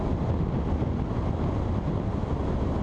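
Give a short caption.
A motorcycle being ridden, heard as a steady, loud rush of wind over the camera's microphone with the bike's engine running underneath.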